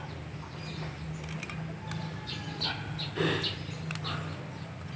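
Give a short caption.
Light clicks and taps of small metal parts being handled as a PCP air rifle's spring-loaded fill coupler is put back together.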